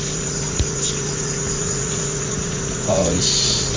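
Night crickets chirring in a steady high-pitched trill over a steady low hum, with a couple of faint clicks from handling the phone.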